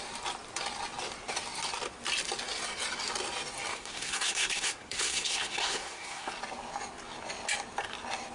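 Wooden spoon stirring a sugar, cocoa, butter and evaporated milk mixture in a stainless steel saucepan: a soft, quiet swishing scrape with a few light knocks of the spoon against the pan.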